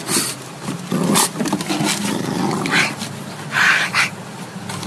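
An English bulldog puppy playing with a rubber toy bone in its mouth makes short noisy sounds, twice drawn out near the middle and end, with a few sharp knocks in between.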